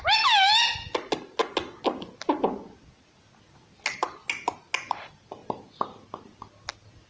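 Indian ringneck parrot giving two loud pitched calls, each rising then falling, then a run of sharp clicks and taps, with a short pause before a second run of clicks.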